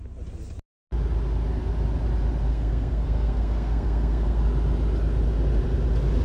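Semi-truck engine and road noise heard inside the cab: a short stretch of idling, a brief dropout, then a loud, steady low drone of the truck cruising at highway speed.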